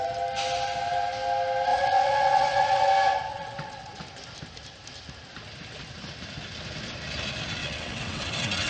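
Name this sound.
steam locomotive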